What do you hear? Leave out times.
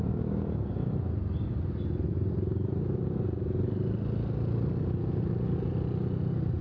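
Motorcycle engine running up close in stop-and-go traffic.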